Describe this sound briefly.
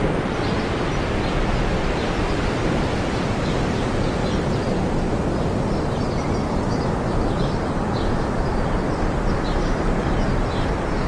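Steady rushing background noise.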